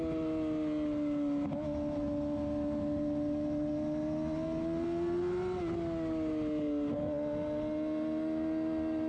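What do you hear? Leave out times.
Yamaha YZF-R6 inline-four running through a LeoVince full-system exhaust.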